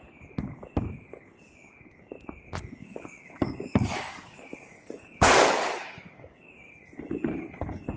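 Fireworks and firecrackers banging at irregular intervals, with one much louder bang about five and a half seconds in that echoes and fades over about a second. A high falling chirp repeats about twice a second behind them.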